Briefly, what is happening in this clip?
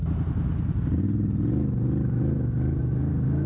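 ATV engine running under load at low speed.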